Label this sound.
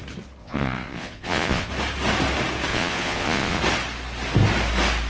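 packaging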